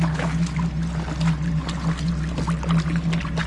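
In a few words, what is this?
kayak motor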